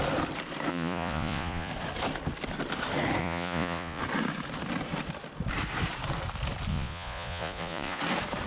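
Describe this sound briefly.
Dry concrete mix pouring from a paper sack into a wheelbarrow with a rushing hiss, the sack's paper rustling and crinkling.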